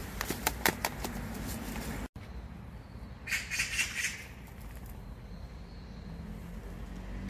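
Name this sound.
bird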